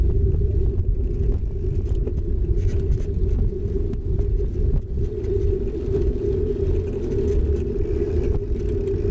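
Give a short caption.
Steady rumble of a bicycle ride: the front tyre rolling over a paving-stone path, with wind blowing on the microphone.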